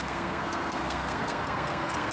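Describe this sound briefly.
North American beaver gnawing and chewing a branch at the water's edge.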